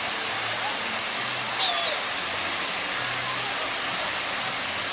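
Water-park shower: a steady cascade of water falling from overhead and splashing into a shallow pool. A short high-pitched squeal about one and a half seconds in.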